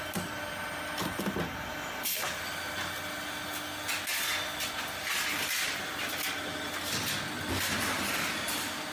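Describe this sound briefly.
Sheet-metal panel folding mould running with a steady machine hum.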